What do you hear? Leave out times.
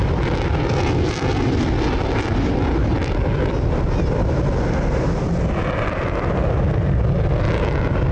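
Eurofighter Typhoon's twin EJ200 turbofan engines running loud at high power with afterburner: a continuous deep jet rumble.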